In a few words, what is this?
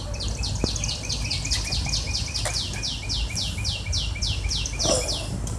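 bird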